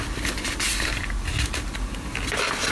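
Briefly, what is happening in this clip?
Pages of an old paper fanzine being handled and turned: irregular, dry paper rustles and crinkles.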